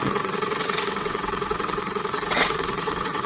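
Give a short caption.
Model horizontal steam mill engine running steadily and smoothly under steam, its flywheel turning a small dynamo.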